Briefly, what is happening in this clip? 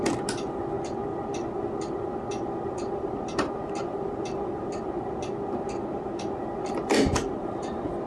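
Sharp clicks of a Tektronix 475 oscilloscope's rotary front-panel switches being turned.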